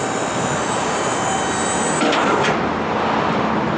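MAXON TE-33 Tuk-A-Way liftgate's hydraulic pump motor running steadily as the platform folds and tucks under the truck body, with a loud metallic clank about two seconds in and a smaller one just after as the platform reaches its stowed position.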